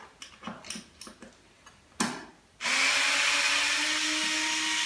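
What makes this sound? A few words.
power drill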